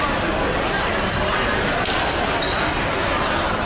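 Steady crowd murmur filling a school gymnasium during a stoppage in a basketball game, with a few brief high sneaker squeaks on the hardwood floor and one sharp knock about two seconds in.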